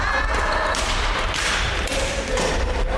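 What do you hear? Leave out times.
Badminton rally in a large gymnasium hall: repeated sharp racket hits on the shuttlecock and thuds of players' feet on the wooden court floor.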